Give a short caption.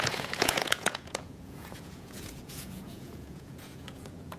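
Plastic Maltesers pouch crinkling as it is handled.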